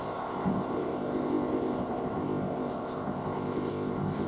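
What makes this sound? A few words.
train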